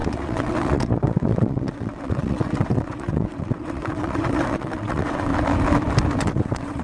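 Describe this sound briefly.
Wind buffeting the microphone of a handlebar-mounted camera, over the rumble and rattle of a bicycle rolling along a paved path, with scattered clicks.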